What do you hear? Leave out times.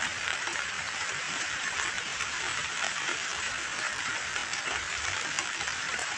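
Heavy rain falling onto muddy floodwater: a dense, steady patter of drops hitting the water surface.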